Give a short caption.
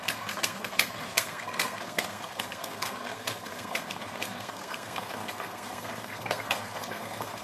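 Chicken curry bubbling in a metal wok on the stove.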